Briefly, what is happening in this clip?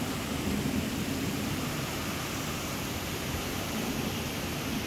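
Thunderstorm downpour.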